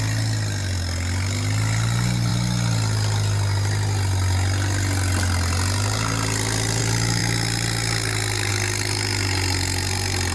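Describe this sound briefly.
Rock-crawling truck's engine working at low speed over rocks, its pitch rising and falling again and again as the throttle is worked.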